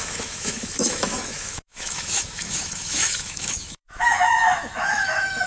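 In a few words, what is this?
rooster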